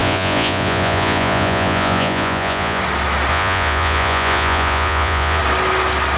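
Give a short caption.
Big diesel engines of a Komatsu PC1250 excavator and a Caterpillar 777F haul truck running hard as the excavator loads rock.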